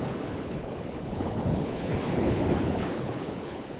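Ocean waves washing, a steady rush that swells and ebbs twice.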